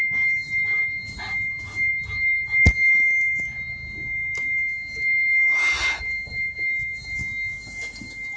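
Alarm panel buzzer sounding one steady, continuous high-pitched tone. Scattered rustles and clicks sound over it, with a sharp click about two and a half seconds in and a brief rustling burst about five and a half seconds in.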